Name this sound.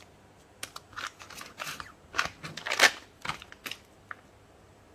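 paper and plastic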